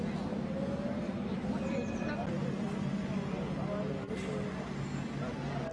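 Busy street ambience: people's voices over a steady rumble of traffic, with one sharp click about four seconds in.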